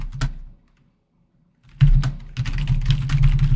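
Typing on a computer keyboard: a short burst of keystrokes, a pause of over a second, then a longer run of rapid keystrokes.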